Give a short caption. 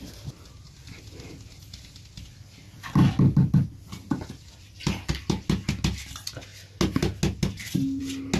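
Flour being sifted through a wooden-rimmed sieve over a plastic basin.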